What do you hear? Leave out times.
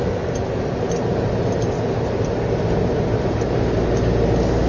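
Suzuki Jimny JB64 at a steady cruise, heard from inside the cabin: its turbocharged three-cylinder engine running under a steady rumble of tyres on the road.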